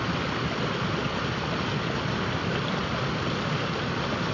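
River water rushing steadily through a small rapid, an even, unbroken wash of noise.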